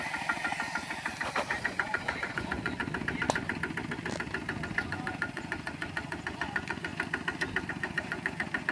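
Kubota RT120 single-cylinder diesel engine on a two-wheel walking tractor, chugging steadily under load with a fast, even putter as the tractor drives its mud-caked wheels through a flooded field.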